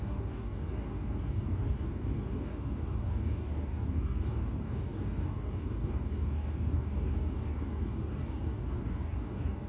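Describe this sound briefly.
Steady low rumble heard inside a car's cabin, with the car's engine idling in slow traffic.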